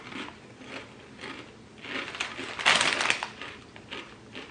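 Someone chewing a mouthful of crisp ridged potato chips: irregular crunches, densest around three seconds in.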